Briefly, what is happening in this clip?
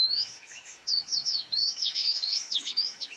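A dense chorus of many small birds chirping continuously, with quick high chirps tumbling over one another.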